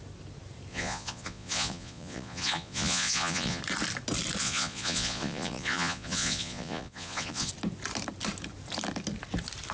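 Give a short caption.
Hand kneading crunchy bead-filled slime: a dense run of crackling and popping crunches.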